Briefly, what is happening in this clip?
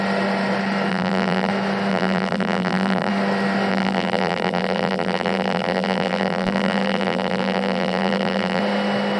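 Suzuki DF90A four-stroke outboard running steadily at speed, a constant engine drone at fixed pitch, over the rush of water spray thrown off beside the hull.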